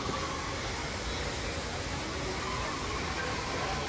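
Steady rushing of falling water, with faint chatter from a crowd of visitors underneath.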